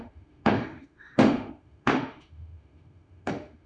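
Hammer striking a floor to break out old tiles and concrete: five sharp blows, four in a quick even run about two-thirds of a second apart, then a weaker one after a pause.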